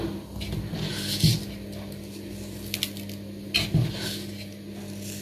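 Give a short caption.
Salt being sprinkled onto grated carrot and potato in a mixing bowl: soft rustling with a few light clicks, over a low steady hum.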